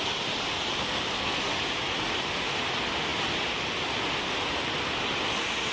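Muddy floodwater of a swollen river rushing and pouring over a concrete edge: a loud, steady rush with no let-up.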